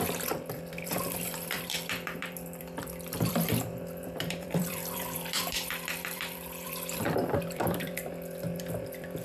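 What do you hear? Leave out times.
A toy kitchen sink's pump hums steadily while water runs from its toy faucet into the basin.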